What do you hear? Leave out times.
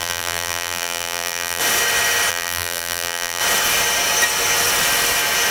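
CNC vertical machining centre side-milling a metal plate with a 12 mm end mill on a heavy pass, 27 mm deep and 5 mm wide: a steady cutting noise with high whining tones and a rasping hiss.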